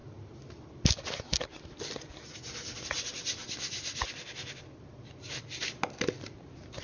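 An open Gatorade powder tub handled on a granite countertop. It knocks sharply a couple of times about half a second in, then rustles and scrapes for a few seconds as it is turned in the hand, then knocks several more times near the end.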